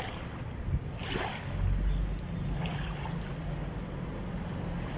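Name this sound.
waves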